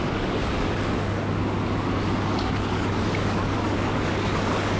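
Small waves washing onto a sandy beach, with wind buffeting the microphone. A steady low hum runs underneath and stops suddenly about four and a half seconds in, where the wash also drops.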